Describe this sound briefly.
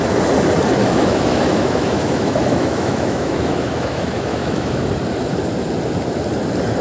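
Small sea waves breaking and washing up the shore: a steady rush of surf that swells louder a couple of times and eases between.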